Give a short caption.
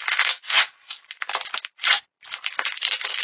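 Hands stretching, folding and pressing clear slime packed with sequins and glitter, giving repeated bursts of sticky crackling with short silences between.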